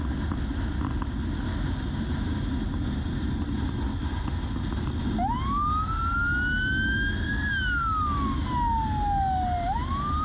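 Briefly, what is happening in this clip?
Low wind and road rumble from a moving police motorcycle.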